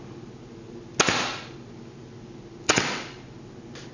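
Porter-Cable pneumatic upholstery stapler firing two staples about a second and a half apart through the non-woven dust cover into the underside of a stool seat. Each shot is a sharp crack with a short hissing tail.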